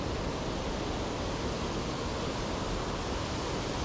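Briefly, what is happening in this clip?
A waterfall close by, with water pouring over a rock ledge in a loud, steady rush.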